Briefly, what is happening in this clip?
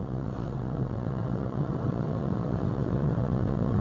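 Steady low hum of a moored ship's engine machinery.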